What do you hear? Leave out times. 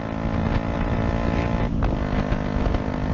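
Yamaha YZF-R125's 125 cc single-cylinder four-stroke engine pulling hard as the bike accelerates up through the gears. The engine note climbs.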